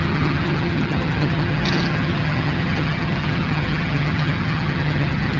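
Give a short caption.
Many motorcycle engines idling together, a steady low rumble, with a few brief high chirps over it.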